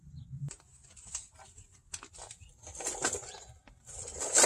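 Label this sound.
transmission handling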